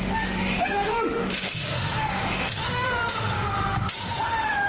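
Kendo sparring: sharp cracks of bamboo shinai striking armour, about one a second, overlapping long shouted kiai from several practitioners and thuds of stamping feet on a wooden floor.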